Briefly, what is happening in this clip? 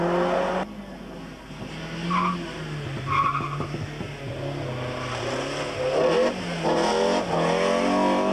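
Rally cars, including Opel Kadetts, passing one after another at full stage pace. Their four-cylinder engines rev up hard through the gears, dropping in pitch at each change, and fall away as each car goes by. There are brief tyre squeals now and then.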